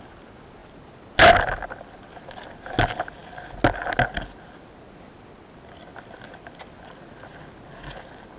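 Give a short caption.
Underwater.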